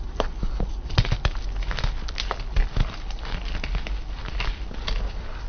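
Reformed gym chalk crunching and crumbling as hands squeeze and break it into powder, with a steady run of irregular crackles and soft gritty crunches.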